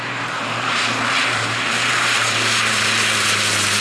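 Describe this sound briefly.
Pilatus PC-6/B2-H4 Turbo Porter's PT6A turboprop and propeller running steadily as the aircraft touches down and rolls out on the grass.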